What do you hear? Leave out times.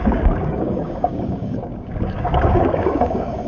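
A scuba diver breathing through a regulator, heard underwater.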